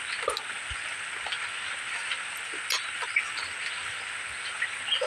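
Mouth sounds of eating by hand: chewing with a handful of short, sharp wet clicks and smacks, the loudest about three seconds in, over a steady faint high hiss.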